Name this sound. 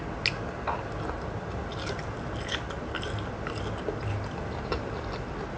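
utensils and chewing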